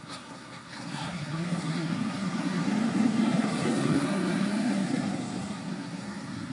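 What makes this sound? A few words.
truck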